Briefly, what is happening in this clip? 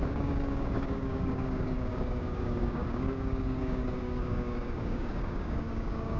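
Kawasaki ZX-6R 636's inline-four through an Austin Racing GP1R aftermarket exhaust, ridden hard: the revs climb through several quick upshifts.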